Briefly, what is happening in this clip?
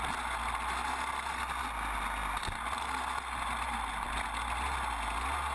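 Dirt bike engine running steadily under load, recorded up close beside the drive chain, with a few brief knocks as the bike rides the track.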